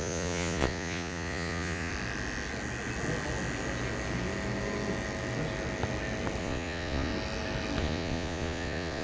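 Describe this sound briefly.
Electric hair clippers buzzing steadily as they cut a skin fade close to the scalp.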